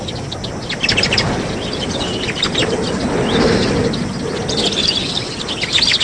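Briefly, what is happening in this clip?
Baya weavers chirping.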